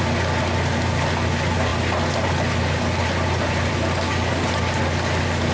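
Steady rain falling, with a few faint scattered drip ticks over a low steady hum.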